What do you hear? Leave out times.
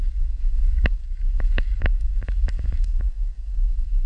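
Wind buffeting the microphone of a skier's point-of-view camera while skiing downhill, a steady low rumble, with irregular sharp clicks and short hisses from the skis on the snow.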